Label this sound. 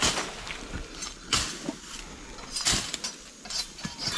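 clicks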